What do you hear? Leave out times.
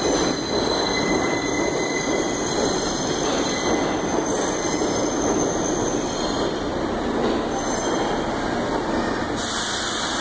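R142 subway train running into the station on its steel wheels, a steady rumble with high wheel squeal as it slows to a stop.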